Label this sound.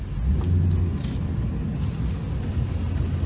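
engine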